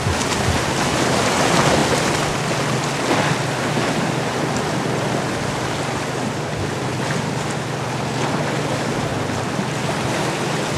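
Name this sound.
surf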